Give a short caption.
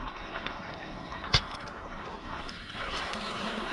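Mountain bike rolling fast down a loose dirt trail: a steady rush of tyres on dirt and wind on the microphone, with rattles and sharp knocks as the bike jolts over bumps.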